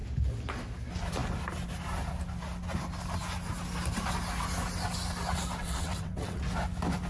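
Paper towel being unrolled from its roll onto the floor of a pop-up pen: light rustling of the paper with scattered soft taps, and one sharper tap near the end.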